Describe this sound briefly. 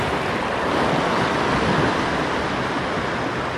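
Sea waves washing against the rocky shore, swelling and easing in slow surges.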